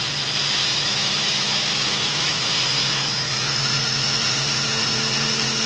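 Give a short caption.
Electric countertop blender with a glass jar running steadily at speed, its motor whirring as it purees fruit into a smoothie.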